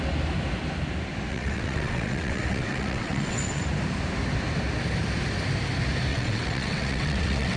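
Steady road traffic noise, an even rumble of passing cars.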